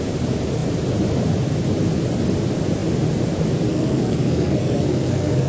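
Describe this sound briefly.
Steady, loud low rumbling noise, a dark ambient drone with no tones or sudden sounds.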